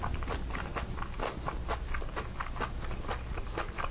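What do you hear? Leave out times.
Close-miked chewing of napa cabbage kimchi.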